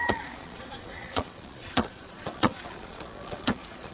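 Fish being chopped and cut: a series of sharp, irregular chopping knocks, about seven in four seconds, over a steady market background.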